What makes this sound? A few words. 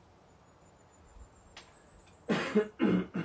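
cough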